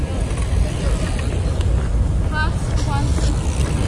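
Outdoor park ambience recorded while walking: a steady low rumble of wind and handling on a phone microphone, with two short, high, distant calls past the middle.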